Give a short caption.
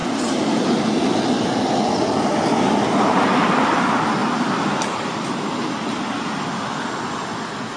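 A vehicle passing by.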